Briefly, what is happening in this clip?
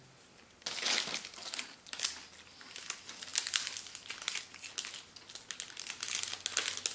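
Crunching and crinkling as crunchy rice rollers are bitten and chewed and their plastic wrapper is handled, a steady run of small crackles.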